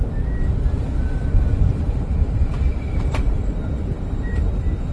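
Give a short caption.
Bus running with a steady low rumble of engine and road noise.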